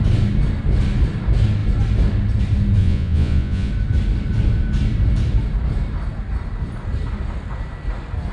Ln., Sec., Lixing Rd., Sanchong Dist., New Taipei City - Traditional temple festivals